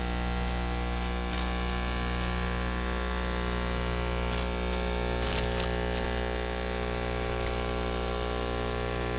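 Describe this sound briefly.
Steady electrical mains hum and buzz on the sound feed.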